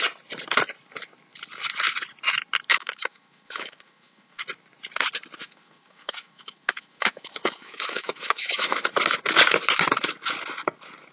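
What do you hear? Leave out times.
Paper rustling and crackling in short, irregular bursts as a sheet is folded and its creases pressed down by hand to form an origami box.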